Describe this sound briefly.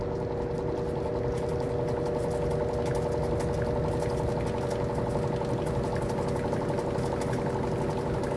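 Electrolux LM13Q top-load washing machine with its basket spinning, a steady mechanical run.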